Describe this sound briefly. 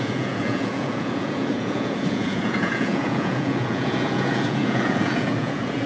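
Double-stack intermodal freight train's well cars rolling past: a steady, unbroken noise of steel wheels on rail.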